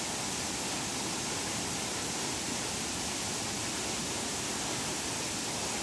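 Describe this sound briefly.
Steady rush of a waterfall pouring down onto boulders and into a pool.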